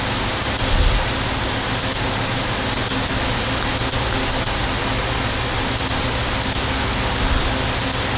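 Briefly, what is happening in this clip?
Computer mouse clicking: scattered single clicks, some in quick pairs, over a faint steady low hum.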